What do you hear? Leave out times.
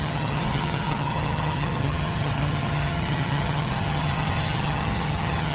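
Sonalika DI-35 tractor's three-cylinder diesel engine running steadily under load, hauling a heavily loaded sand trolley over soft ground.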